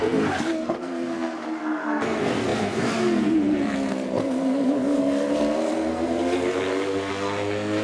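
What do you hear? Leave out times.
Matech Ford GT GT1 race car's 5.5-litre Ford V8 at full throttle, its pitch climbing and dropping back at several quick upshifts.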